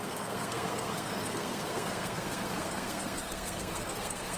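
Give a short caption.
1998 Chevy K1500's 5.0-litre (305) V8 idling.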